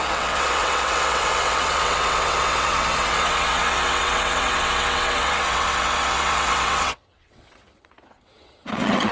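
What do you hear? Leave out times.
Reciprocating saw running with its edge held against wooden formwork, vibrating fresh concrete to settle it in place of a concrete vibrator.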